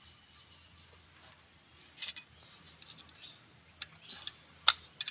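A few light metallic clicks and taps of hand tools working on an Isuzu 4BE1 engine during valve clearance adjustment, the sharpest about four and a half seconds in, over a faint low hum.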